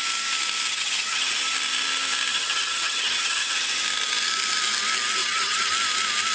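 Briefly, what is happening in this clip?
Die grinder spinning a large carbide burr that cuts the aluminium of a Big Block Chevy cylinder head's exhaust port, rolling down the valve guide boss: a steady high whine with hiss.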